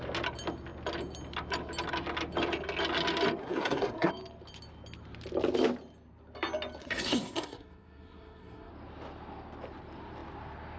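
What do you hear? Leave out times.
Ratchet chain binder being cranked to release a tie-down chain.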